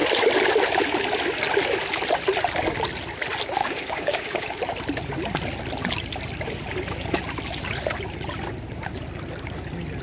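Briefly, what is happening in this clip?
Lake water lapping and trickling.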